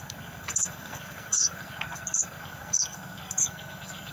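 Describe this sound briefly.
Sparrow nestlings begging.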